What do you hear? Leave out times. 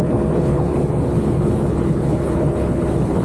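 Wind buffeting the microphone.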